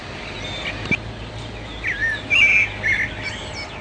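Songbirds chirping and whistling in short, quick calls, most of them bunched in the middle, over a faint steady outdoor background.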